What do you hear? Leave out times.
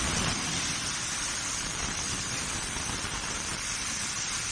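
HSG 4 kW fiber laser cutting 12 mm stainless steel plate: a steady hiss of the assist-gas jet through the cutting nozzle as the beam cuts.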